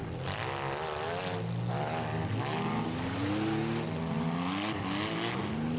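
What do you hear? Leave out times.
Several demolition derby cars' engines revving up and down together, overlapping, as the cars drive and shove through mud, with scattered knocks and clatter of car bodies hitting.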